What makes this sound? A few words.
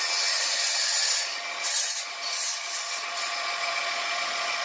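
wood lathe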